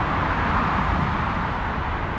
Nærum, Denmark - Vehicles on highway
Recording of vehicles passing on highway under a concrete overpass/bridge. MS recording with a Zoom H5 and the MSH-6 head. Figure 8 microphone oriented parallel to the road. Converted to stereo. No extra processing.
Danmark, 7 October